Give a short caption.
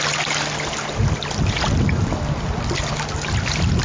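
Small waves lapping and trickling at a lake's edge.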